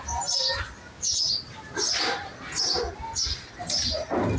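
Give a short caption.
Bird chirping repeatedly.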